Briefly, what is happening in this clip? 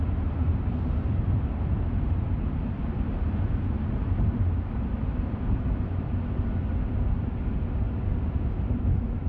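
Steady road and engine noise heard inside a car cabin at about 80 km/h, driving through a road tunnel: a continuous low rumble of tyres and engine.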